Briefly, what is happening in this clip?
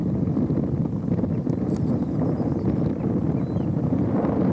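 Wind blowing across the microphone: a steady low rush with no distinct events.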